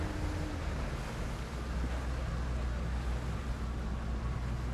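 Motorboat engine running steadily under way, with water washing along the hull and wind on the microphone.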